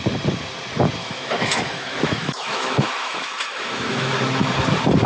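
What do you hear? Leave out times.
Irregular light knocks and clicks of wooden pieces and hand tools being handled on a workbench, over a faint steady hiss.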